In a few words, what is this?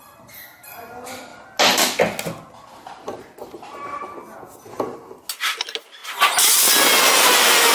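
angle grinder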